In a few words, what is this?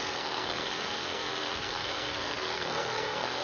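power saw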